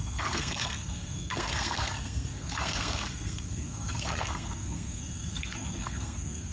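Water splashing as a person wades through shallow pond water, about five splashes roughly a second apart, the later ones fainter, over a steady low rumble.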